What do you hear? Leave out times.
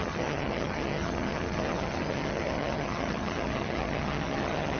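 A long string of firecrackers (a Surinamese pagara) burning down on the ground: a continuous, dense rattle of rapid bangs that keeps the same loudness throughout.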